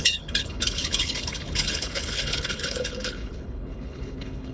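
Steady low rumble of car cabin noise from the vehicle driving, with a few light clicks near the start and a brief higher hiss about two seconds in.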